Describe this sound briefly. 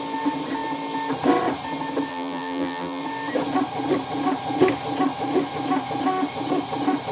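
RepRap Prusa i3 3D printer printing: its stepper motors whine in steady tones that shift pitch as the head and bed change moves, with scattered small clicks.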